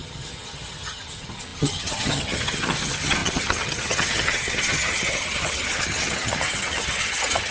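A SaltDogg truck salt spreader's spinner throwing rock salt, the granules pattering and clinking on the concrete and against a rubber mat behind the truck. The patter thickens about one and a half seconds in and then runs on as a dense, steady rattle.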